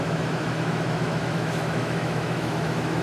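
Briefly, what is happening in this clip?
Puppies yipping as they play-fight.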